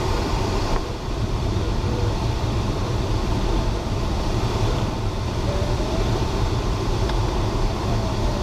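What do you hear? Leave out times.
Steady rush of air and low rumble inside a glider cockpit during takeoff and climb, with the canopy partially open.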